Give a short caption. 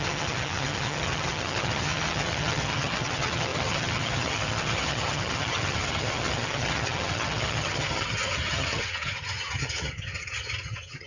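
Rain pouring steadily, a dense crackle of drops.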